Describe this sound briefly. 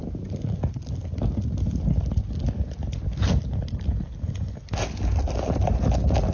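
Campfire of dry palm fronds and deadwood burning.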